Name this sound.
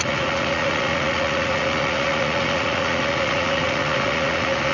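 milling machine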